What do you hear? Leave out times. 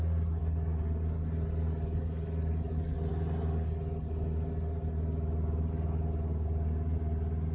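An engine running steadily at constant speed: a low, even hum whose pitch does not change.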